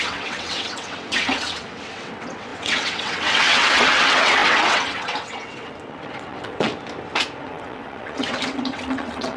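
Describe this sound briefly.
Liquid glaze poured from a plastic bowl over a large bisque-fired moon jar.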